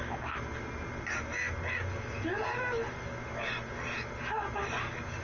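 A baby's short babbling and squealing sounds, coming in separate bursts with pauses between, one of them gliding up and back down about halfway through.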